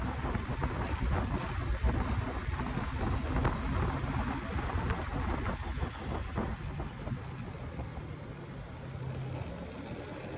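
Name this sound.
wind noise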